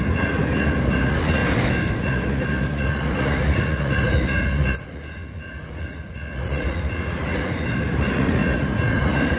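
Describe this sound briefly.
Intermodal freight train rolling past, its container wagons rumbling and clattering over the rails, with a steady high ringing tone throughout.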